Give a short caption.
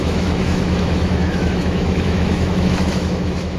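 Paddle steamer passing close by: a steady rush of churning water from its paddle wheels and wake, growing louder as it nears, with wind on the microphone.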